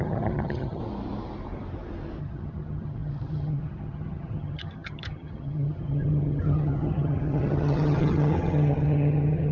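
Street traffic rumble as a vehicle passes close by, its low hum building from about five and a half seconds in and peaking near the end. A quick run of three or four camera shutter clicks about four and a half seconds in.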